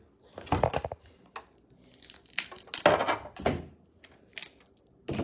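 Crab cluster shells being cracked and torn apart by hand, in several crackling, crunching bursts, the loudest about two and a half seconds in.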